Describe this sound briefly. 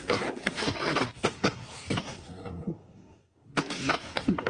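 Hands handling and arranging small items.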